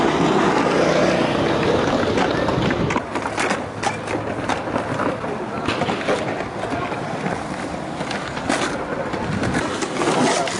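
Skateboard wheels rolling on concrete, with sharp clacks of the board hitting the concrete scattered through the second half, and voices in the background.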